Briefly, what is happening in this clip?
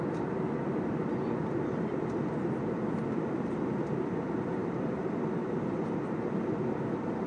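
Steady jet airliner cabin noise at cruise, the engines and airflow heard from a window seat beside the engine as an even, unchanging low drone.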